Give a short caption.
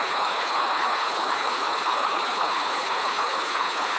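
Waterfall cascading down a wide rock face, a steady, even rush of falling water.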